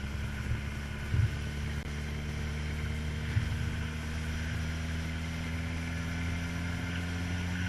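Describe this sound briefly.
Motor vehicle engine running steadily under a low rumble.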